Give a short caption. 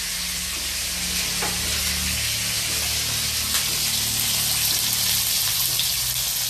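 Fish frying in oil in a pan: a steady sizzle with a few faint pops.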